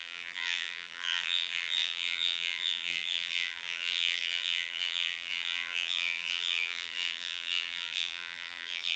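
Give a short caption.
Small birds chirping continuously, many short overlapping calls.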